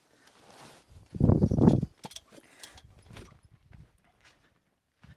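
Camera handling and movement noise: a brief loud low rumble about one and a half seconds in, then scattered light knocks and clicks.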